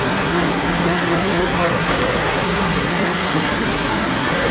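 R46 subway train standing in the station, its equipment giving a steady hum with a low drone under a wash of noise.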